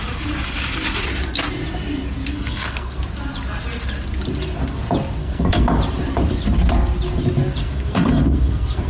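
A bird chirping over and over, a quick, even series of short falling chirps. Twice, about five and a half and eight seconds in, louder knocks and scrapes come from a PVC water pipe being handled and pushed into its fitting.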